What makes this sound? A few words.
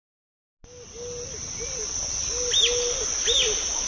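forest ambience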